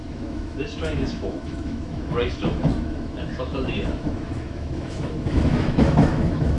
Pearse Station, Dublin, Co. Dublin, Irland - Dart
Waiting for the night's "Dart" train out to Dalkey to arrive. The sound of machines in motion is beautiful.